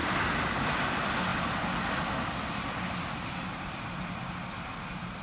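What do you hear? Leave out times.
Train passing at speed, with a steady rush and rumble of wheels on the rails.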